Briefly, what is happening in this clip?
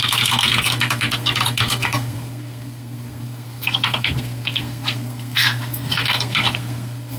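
Typing on a computer keyboard in three quick runs of keystrokes.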